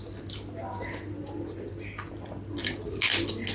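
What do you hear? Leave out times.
Close-up eating sounds.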